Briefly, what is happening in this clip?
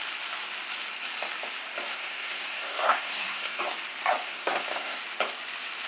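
Sliced onions, green chillies and curry leaves sizzling in hot oil in a pan, with a metal spatula scraping and clicking against the pan as they are stirred.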